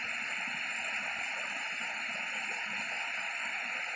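A small waterfall pouring down a rock face into a pool: a steady rush of falling water.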